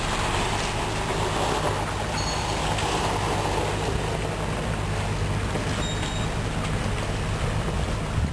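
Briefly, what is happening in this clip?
Jeep Wrangler Unlimited's V6 engine running slowly as the Jeep crawls through a shallow creek, with a steady rush of water and tyres on wet gravel.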